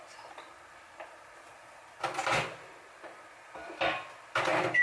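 A kitchen cabinet below the counter being opened and shut, with a few sharp knocks and clatters: one group about two and a half seconds in and two more near the end.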